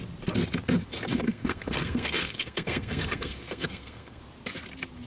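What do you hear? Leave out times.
Reflective bubble-foil insulation sheet crinkling and rustling as it is handled and pressed against a windscreen, in irregular bursts.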